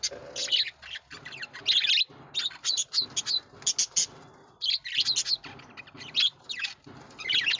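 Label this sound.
budgerigar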